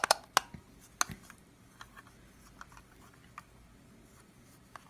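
Small plastic clicks and ticks from hands handling a wireless doorbell's plastic push button: a quick run of clicks in the first half-second, one more about a second in, then only faint scattered ticks.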